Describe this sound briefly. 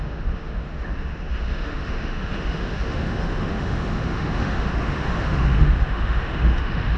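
Wind gusting on the microphone.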